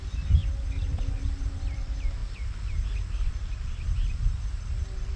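Rural outdoor ambience: a small bird gives a run of short chirps, each a quick falling note, over an uneven low rumble and a faint steady hum.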